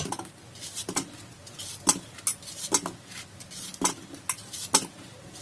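A knife cutting apple chunks over a stainless steel pot, making an irregular string of sharp clicks and knocks as the blade and the falling pieces hit the pot and the potatoes in it.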